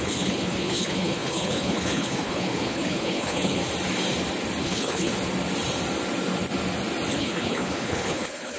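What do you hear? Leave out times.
Metal lathe running steadily.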